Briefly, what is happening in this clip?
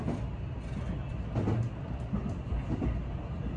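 A JR West 323 series electric commuter train running, heard from inside its leading car: a steady low rumble of wheels on rails, with frequent short knocks from the track.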